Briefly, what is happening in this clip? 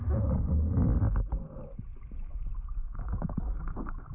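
Scuba diver's regulator breathing underwater.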